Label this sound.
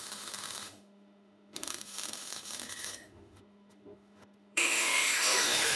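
welder and grinder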